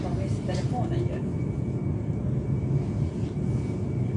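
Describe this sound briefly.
Commuter train pulling out of an underground station, heard from inside the carriage: a steady low rumble that grows somewhat louder as it gathers speed.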